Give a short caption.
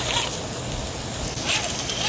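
RC scale crawler creeping across a wooden plank bridge.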